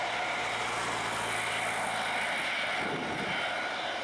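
Airbus A320-232's two IAE V2500 turbofan engines at low taxi power: a steady jet whine with several held tones over a rushing hiss.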